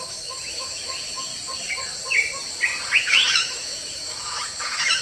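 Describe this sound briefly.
Outdoor wildlife ambience: birds chirping on and off over a steady high insect drone.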